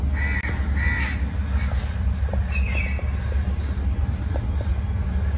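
A crow cawing three times, harsh calls spaced over the first three seconds, over a steady low rumble.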